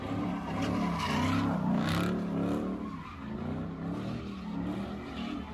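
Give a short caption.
Car engine revving hard with tyres squealing and skidding as the car spins.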